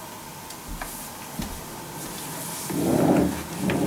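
Soft rustling of a cloth towel being handled around a reclining person's head, in two swells about three and four seconds in, with a few faint clicks before them.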